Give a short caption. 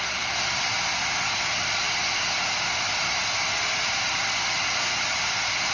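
Homemade vibrating topsoil screener running: a loud, steady mechanical hiss and rattle with no change in pace.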